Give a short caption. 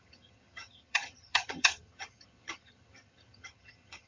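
Metal spoon clinking and scraping against a bowl while eating: quiet, scattered sharp ticks.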